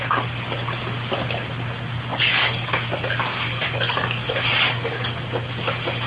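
A dog snuffling at close range: small irregular clicks and a few short breathy snuffles over a steady low hum.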